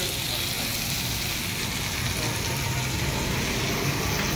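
Steady low rumble with an even hiss, the background din of a wok stall's gas burners and the street, with no clear clatter of ladle or pan.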